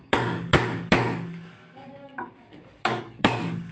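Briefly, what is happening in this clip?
Hammer striking a steel chisel in quick runs of sharp blows with short pauses between them, driving the metal band on the rim of an atta chakki grinding stone down all around.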